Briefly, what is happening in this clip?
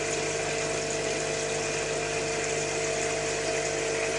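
Aquarium filter pump running steadily, with water bubbling and splashing at the surface and a steady motor hum.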